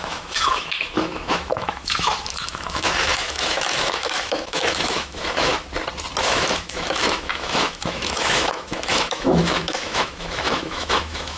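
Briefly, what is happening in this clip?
Close-up crunching of a block of packed, snow-like ice as it is bitten and chewed: a dense, continuous run of crisp crackles.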